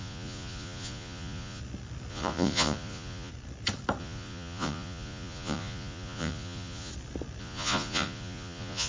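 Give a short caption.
Sticky clicks and small pops of green gel slime, the insides of a mesh squeeze ball, as a plastic doll and fingers are pressed into it and pulled away.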